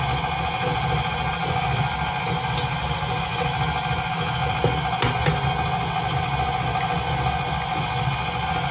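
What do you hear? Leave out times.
KitchenAid stand mixer running slowly with its flat beater, a steady motor hum.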